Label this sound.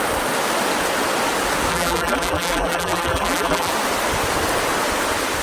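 river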